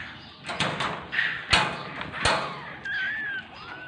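A few sharp knocks and clatters, the loudest a little past one and a half seconds in, followed by kittens mewing in thin, wavering high calls near the end.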